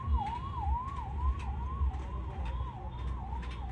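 A siren-like warbling tone that sweeps up and drops back about twice a second, growing fainter toward the end, over a steady low rumble with scattered crackles.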